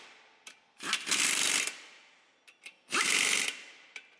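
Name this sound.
air wrench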